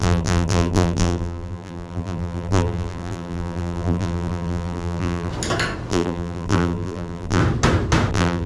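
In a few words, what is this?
hammer on sheet metal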